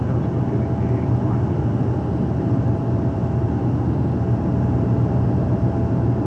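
Steady cabin drone of a Dash 8 turboprop airliner's engines and propellers heard from inside the cabin: an even, deep hum with a fainter higher tone running above it.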